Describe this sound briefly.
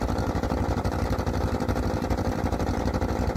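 Small tractor's engine running steadily after starting, a fast even putter with no change in speed.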